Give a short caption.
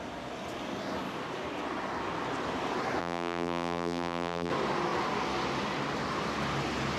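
Passing road traffic.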